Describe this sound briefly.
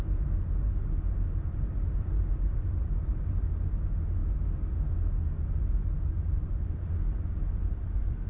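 Car driving along at a steady pace: a continuous low rumble of engine and road noise, with no change in speed.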